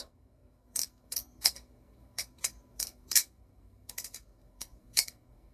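Fiore custom balisong (butterfly knife) being flipped open by hand: its titanium channel-construction handles and blade swing on the pivots and knock together in a dozen or so sharp, irregularly spaced metallic clicks, a sound its owner calls very beautiful.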